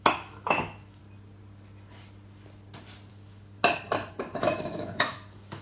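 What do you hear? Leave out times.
Ceramic bowls knocking and clinking as they are picked up and set down on a wooden tabletop, in a few short clatters.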